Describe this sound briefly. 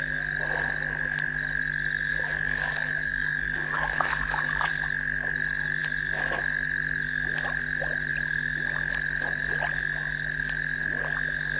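Frogs calling in a steady, continuous chorus at a waterhole at night, over a low steady hum, with scattered faint clicks.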